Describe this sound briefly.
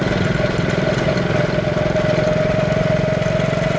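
Quarter midget race car's small single-cylinder engine heard onboard, running steadily at racing speed with its pitch rising and falling slightly as the throttle changes.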